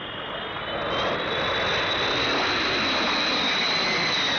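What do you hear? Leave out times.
A B-52 bomber's eight jet engines as it flies past.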